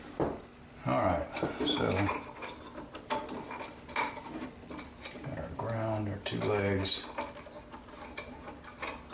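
Scattered small metal clicks and clinks as wires with crimped ring terminals are handled and fitted into a steel electrical box. A man's low voice mumbles twice without clear words.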